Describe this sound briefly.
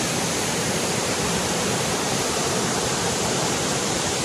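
Steady rush of a waterfall's white water tumbling down over rock slabs, an even, unbroken noise.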